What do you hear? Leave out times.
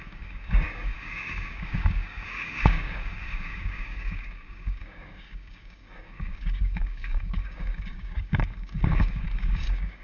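Wind rumbling on a helmet-mounted camera's microphone during a mountain-bike descent of a dirt trail, with the bike rattling and sharp knocks as it hits bumps, a few of them standing out.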